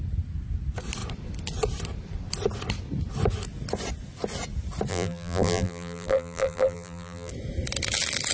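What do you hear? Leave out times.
A cleaver chopping ginger into thin strips on a wooden cutting board: a run of sharp knocks, ending in three quick hard strokes.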